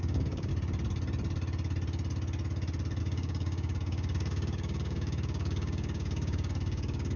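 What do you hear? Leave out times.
Engine of a motorized outrigger boat (bangka) running at a steady pitch, heard from on board.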